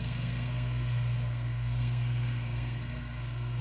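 Lawnmower engine running steadily, a constant low drone that dips slightly about two and a half seconds in.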